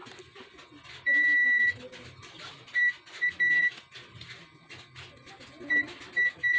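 Multimeter continuity beeper giving about eight high, steady beeps of uneven length. The longest lasts about half a second a little over a second in, and the rest come in short clusters. It sounds each time the probes touch across a low-resistance point on an LED TV T-con board, as it is checked for shorted capacitors.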